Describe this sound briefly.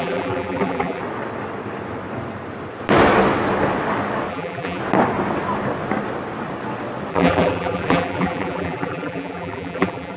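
Aerial firework shells bursting one after another at uneven intervals, distant booms that each trail off in a rolling echo.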